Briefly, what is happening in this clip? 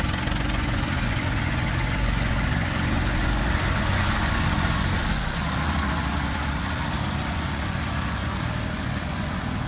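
Diesel farm tractors revving as they churn through deep mud.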